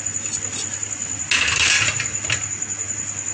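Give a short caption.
Kabab mixture being handled in a ceramic bowl.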